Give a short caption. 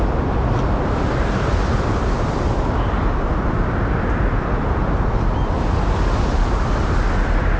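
Wind and rough sea heard from a ship.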